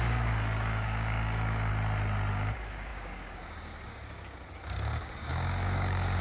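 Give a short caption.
Ford 3600 tractor's three-cylinder diesel engine running while it works a rear blade through soil. Its pitch and loudness rise and fall several times as the load and throttle change.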